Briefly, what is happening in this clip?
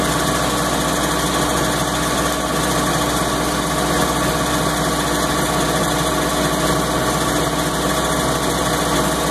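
Tractor engine running steadily under load while cutting hay, heard from inside the cab.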